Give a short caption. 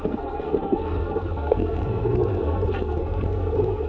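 Muffled underwater rumble and throbbing, picked up by a camera in a waterproof housing while snorkeling.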